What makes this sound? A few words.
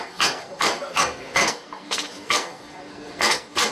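hammer on anvil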